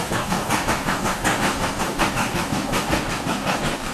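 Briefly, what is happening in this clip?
Steam locomotive 3801, a NSW C38-class Pacific, running at speed.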